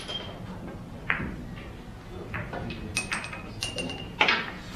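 Billiard balls clicking against each other in a series of hard, sharp clicks, several with a brief ringing tone, and a longer, louder knock about four and a half seconds in.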